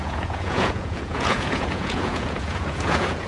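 Fabric of a carp-fishing bivvy rustling and flapping in a run of irregular swishes as it is handled and pulled into place, over a steady low rumble.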